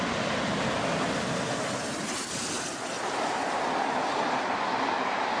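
A1 Pacific steam locomotive 60163 Tornado passing at speed with its safety valves lifting: a loud, steady roar of blowing steam, the sign of a boiler at full pressure, over the rush of the train. A brighter hiss comes about two seconds in, and near the end the rumble of the passing coaches takes over.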